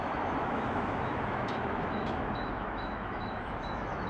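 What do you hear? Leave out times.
Steady rush of road traffic on the street below, with faint high chirps over it.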